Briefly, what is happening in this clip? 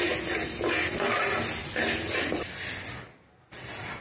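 Wooden spatula stirring and scraping black seeds dry-roasting in an aluminium wok: a dense, steady rattle and scrape.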